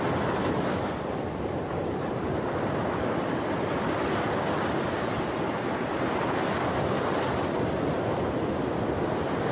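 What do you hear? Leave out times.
Sea surf.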